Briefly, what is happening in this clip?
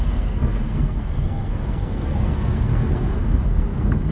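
Steady low rumble of a Renault 16 TS on the move, heard from inside the cabin: engine and road noise with no words over it.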